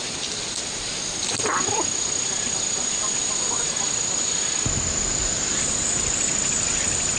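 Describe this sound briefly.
Outdoor rural ambience.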